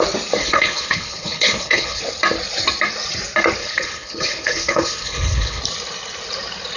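Wooden spatula stirring tomatoes frying in oil in an aluminium pressure cooker, knocking irregularly against the pot over a steady sizzle. The tomatoes are being sautéed until they soften. The knocks stop about two thirds of the way through, leaving the sizzle.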